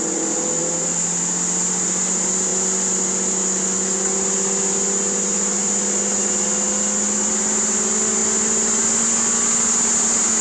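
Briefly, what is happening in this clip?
Toyota MR2 Spyder's 1.8-litre four-cylinder engine accelerating, heard from inside the cabin.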